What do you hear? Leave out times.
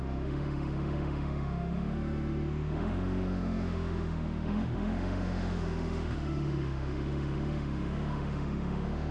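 ATV engine running as it is driven through deep mud, its revs rising and falling over and over as the throttle is worked.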